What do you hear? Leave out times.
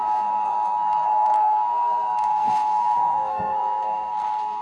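A loud, steady held tone, rich in overtones, with a few faint clicks under it.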